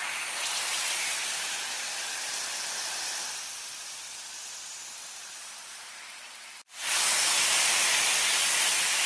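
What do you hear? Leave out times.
Meat sizzling on a hot grill: a steady hiss.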